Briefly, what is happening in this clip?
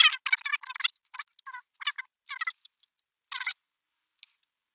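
A man's speech played back fast-forwarded, so the voice comes out high-pitched and garbled in short bursts with gaps between them.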